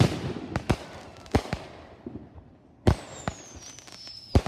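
Backyard consumer fireworks firing aerial shots in quick succession: about eight sharp bangs at uneven intervals, each trailing off in a brief hiss. A thin whistle starts about three seconds in, falls slowly in pitch for a second and a half, and ends in a bang.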